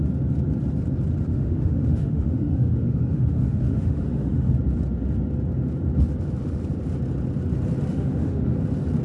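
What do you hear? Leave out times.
Inside the cabin of a jet airliner at takeoff power: the engines give a loud, steady rumble with a thin steady tone.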